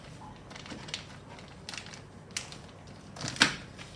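Paper card being handled during crafting: scattered crinkles and light taps, with the loudest rustle about three and a half seconds in.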